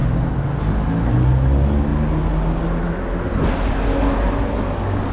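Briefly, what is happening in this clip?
Town street traffic: car engines passing and accelerating, their notes rising a few times, over a steady low rumble.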